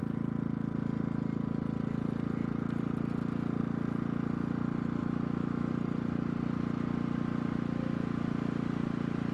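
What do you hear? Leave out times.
Pulsar G2319N inverter generator running steadily in economy mode, taking the load of a shop fan that is plugged into it and switched on. The engine holds an even note throughout, with no clear rise in speed.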